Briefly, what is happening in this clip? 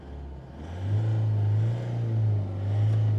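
Isuzu Elf truck's engine idling steadily.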